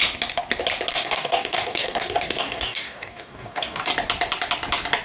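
A spatula scraping and tapping quickly around the inside of a clear cup, a rapid run of clicks and scrapes as the thick homemade gesso is scraped out. It stops shortly before the end.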